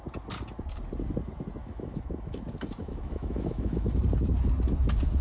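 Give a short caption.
Car road and wind noise heard inside the cabin: quiet as the car moves off.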